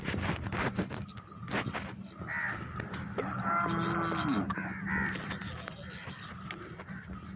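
Crows cawing a few times, with a longer, lower drawn-out animal call about halfway through. A few light knocks come in the first two seconds.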